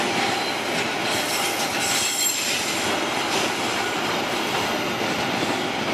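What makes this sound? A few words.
freight train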